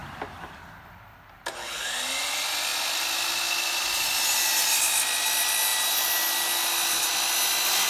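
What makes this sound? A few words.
miter saw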